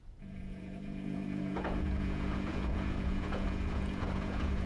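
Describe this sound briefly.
Privileg Classic 30612 front-loading washing machine: a click.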